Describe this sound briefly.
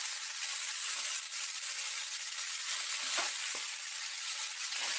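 Mushrooms, bell pepper, onion and spinach frying in butter in a small pan on a gas stove, sizzling steadily.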